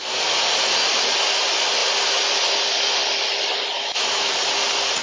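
Portable table saw running freely, a steady motor whine and rushing air of the spinning blade that comes up within the first moment. There is a brief break about four seconds in and a sharp click just after five seconds.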